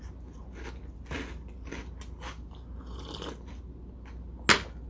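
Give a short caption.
Close-up crunching and chewing of Nongshim Saeukkang Black shrimp crackers, with irregular crisp crunches.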